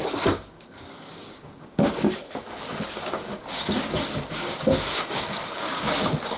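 White polystyrene foam packing blocks squeaking and rubbing against each other and the cardboard carton as they are worked loose and lifted. Starts about two seconds in as a scratchy, squeaky rustle, with a few high squeaks.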